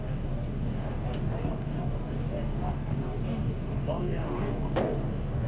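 Players' distant shouts and calls across an outdoor soccer pitch over a steady low rumble, with a sharp knock about four and a half seconds in.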